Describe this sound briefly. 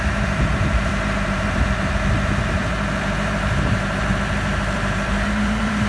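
2007 Case 580 Super M Series II backhoe's four-cylinder diesel engine running steadily as the rear boom and bucket are worked, its note swelling slightly at times, with a few brief knocks.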